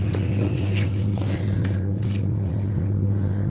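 A low, steady hum throughout, with a few faint soft clicks.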